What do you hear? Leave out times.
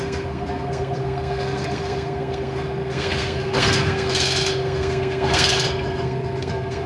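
Interior sound of a NABI 31-LFW transit bus under way: the low, steady drone of its Cummins Westport ISL G natural-gas engine and driveline, with a steady whine held over it. A few brief louder surges of noise rise over the drone.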